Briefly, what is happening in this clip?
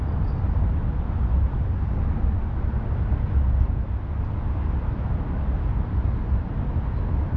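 Steady rumble of road traffic from nearby highway bridges, an even wash of outdoor noise with a heavy low rumble and no distinct events.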